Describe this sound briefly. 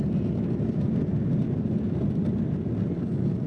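Cabin noise of a Boeing 737-800 in flight shortly after takeoff: its CFM56 turbofan engines and the airflow past the fuselage make a steady low rumble.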